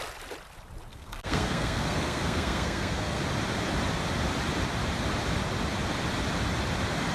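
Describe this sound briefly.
Rushing water of large waterfalls, a steady roar of spray and falling water in several recorded clips joined by sudden cuts.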